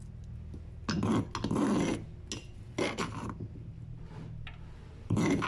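Chopped garlic being scraped off a kitchen utensil onto beef in an air fryer basket: four short scraping bursts with a few light clicks between them.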